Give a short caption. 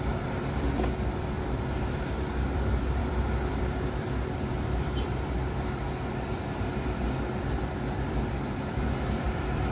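Steady low mechanical hum with a faint constant tone running through it, even in level throughout.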